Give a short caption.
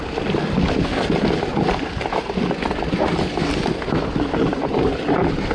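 Full-suspension mountain bike riding down a rocky dirt singletrack: irregular rattles and knocks from the bike's chain, frame and suspension as it rolls over stones and roots, over a steady rumble of tyres on dirt.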